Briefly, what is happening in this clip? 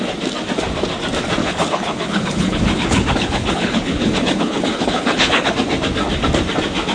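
Steam locomotive hauling a train of coaches, its exhaust beating steadily together with the rattle of the coach wheels on the rails, heard from an open window of a carriage behind it.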